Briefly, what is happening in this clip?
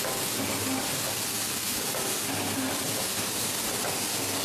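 A liquid (jelly) packaging machine running with a steady hum.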